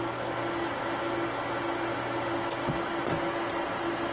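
E-bike motor controller running on a bench controller tester: a steady electrical hum with a faint tone that cuts in and out, and a sharp click a little past halfway.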